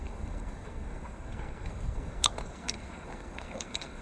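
Low steady rumble with faint water movement at the shore, and a couple of sharp clicks about two and a half seconds in.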